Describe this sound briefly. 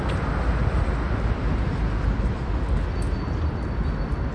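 Street traffic noise.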